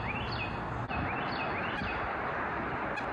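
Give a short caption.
Small songbirds calling in quick runs of short, falling chirps.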